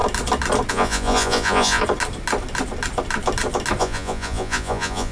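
Small metal parts of a bench drill's depth stop being handled and adjusted by hand: quick, irregular light clicks and ticks, busiest in the first half and thinning out toward the end.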